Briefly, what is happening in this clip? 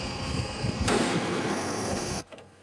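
A water-filled plastic soda bottle bursting under pressure.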